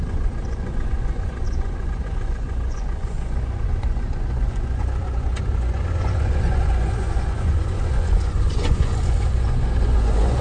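Mahindra Thar CRDe's diesel engine running as the Thar reverses up a grassy bank. The low engine rumble grows louder from about six seconds in as it takes the climb, with a few short knocks along the way.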